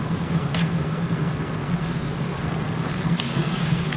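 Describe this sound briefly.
Meat, prawns and vegetables sizzling on a charcoal grill grate, with scattered sharp crackles and clicks. A steady low hum runs underneath.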